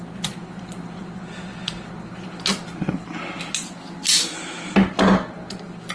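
Hands handling the small parts of a receiver's tuner dial-pointer assembly: scattered light clicks and taps, with three sharper clicks or knocks between about three and a half and five seconds in.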